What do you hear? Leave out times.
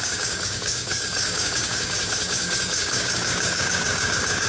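Chassis of a 3/4-inch-scale 4-8-4 Northern live steam locomotive running on a test stand, its cylinders and Walschaerts valve gear and rods driving the spinning wheels.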